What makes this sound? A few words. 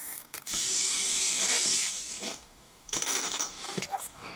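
bolt driver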